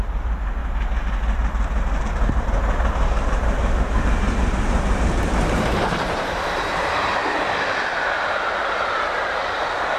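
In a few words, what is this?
steam locomotive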